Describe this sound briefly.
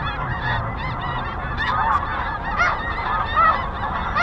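Snow goose calling: many high yelps overlapping in a dense, constant chorus.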